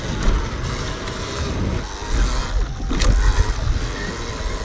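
Wind rumbling on the microphone with tyre and chassis noise from an electric trials motorcycle riding over gravel and then grass, the loudness bumping unevenly with the terrain.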